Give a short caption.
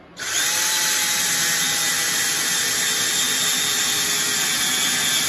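Cordless drill running steadily, driving a valve guide burnishing tool through a valve guide in a Buick 350 cylinder head to open up a guide that is too tight for the valve.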